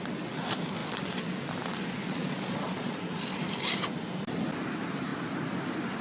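Axial SCX10 RC rock crawler running its electric motor and drivetrain as it crawls over logs and rocks, with a steady high whine. Short clicks and scrapes come from the tyres and chassis on the rock and wood. The whine breaks off briefly around a second in and stops about four and a half seconds in.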